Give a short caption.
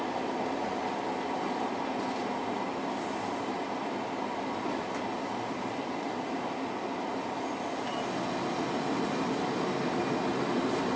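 Running noise heard inside an old-type SuHaFu 42 passenger coach drawn by an electric locomotive.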